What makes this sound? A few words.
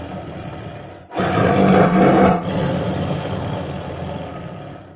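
tiger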